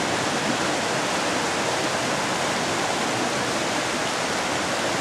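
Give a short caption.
River water rushing over boulders and through small waterfalls in a rocky channel: a steady, unbroken rush of white water.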